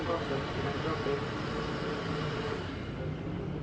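Steady background din with faint, indistinct voices mixed in.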